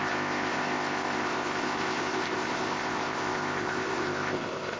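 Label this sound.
backhoe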